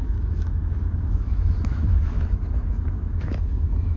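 Car driving, a steady low rumble of engine and tyres heard inside the cabin, with a couple of faint clicks.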